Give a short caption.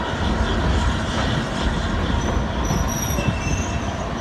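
Steam-hauled train of passenger coaches rolling out along the platform.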